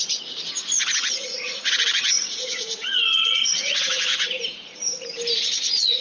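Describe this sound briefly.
Several songbirds singing together in a dense chorus of overlapping chirps, trills and quick whistled glides.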